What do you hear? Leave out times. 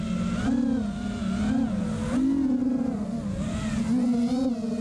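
FPV racing quadcopter's brushless motors whining loudly, the pitch rising and falling again and again as the throttle is worked in flight.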